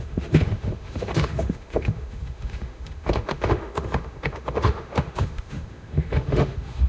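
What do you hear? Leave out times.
Plastic parts of a dishwasher's float micro-switch assembly being handled and fitted back into the base by hand: a string of irregular plastic knocks, clicks and rattles.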